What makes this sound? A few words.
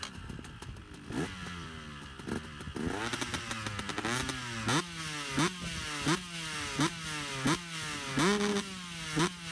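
dirt bike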